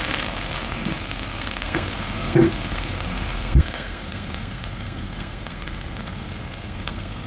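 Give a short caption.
Food sizzling and spitting in a hot pan, with fine crackling pops throughout.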